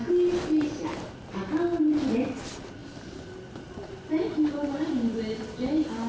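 Speech: a Japanese station platform announcement over the public-address system about the train standing at track 3, in two phrases with a short pause between.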